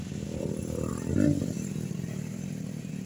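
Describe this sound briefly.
Road traffic: a vehicle engine running past.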